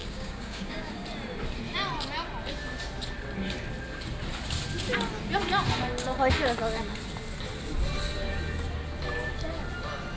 Neiwan, Hengshan Township - Shopping Street
Sightseeing Street
Binaural recordings
Sony PCM D100+ Soundman OKM II